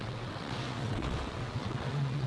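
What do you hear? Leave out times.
Waves breaking and washing in a rough inlet, with wind buffeting the microphone.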